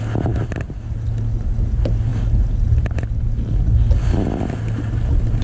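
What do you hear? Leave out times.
Boat engine running steadily, a constant low hum over a rumble, with a few short knocks.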